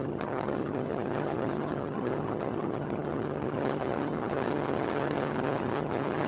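Steady rush of wind on the microphone of a moving motor scooter, with the scooter's running and road noise underneath.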